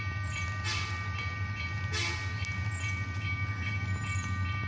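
Diesel locomotive running light, approaching from a distance: a steady low engine rumble with steady high-pitched tones held over it, and two brief whooshes about one and two seconds in.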